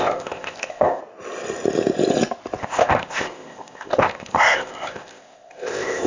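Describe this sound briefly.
A person eating spicy cup ramen with rice mixed into the broth: repeated wet slurps of broth and noodles from a spoon and chopsticks, with short pauses between mouthfuls.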